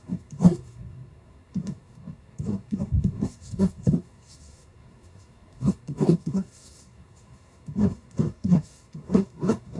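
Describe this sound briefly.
Pen scratching on paper in quick sketching strokes, coming in short runs with brief pauses between them.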